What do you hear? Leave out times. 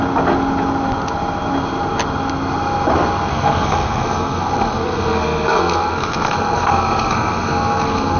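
Daewoo 220LC-V excavator's diesel engine running steadily while it works. Scattered cracks and knocks come from brush and branches snapping and dropping into a dump truck bed as the bucket loads them.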